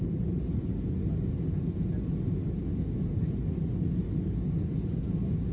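Steady low roar inside the cabin of an Airbus A320-family airliner: jet engine and airflow noise heard from a window seat as the plane descends to land.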